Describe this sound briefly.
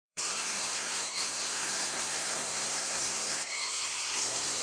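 Electric angle grinder grinding metal.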